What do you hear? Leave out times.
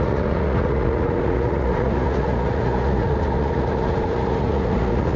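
MAN LE280B 4x4 truck under way, its diesel engine running with a steady drone.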